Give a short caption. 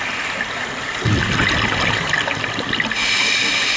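Scuba diver breathing through a regulator underwater.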